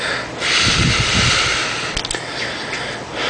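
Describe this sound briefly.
A person breathing and sniffing close to the microphone.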